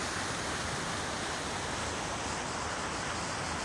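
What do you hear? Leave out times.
Fountain jets splashing into their basin.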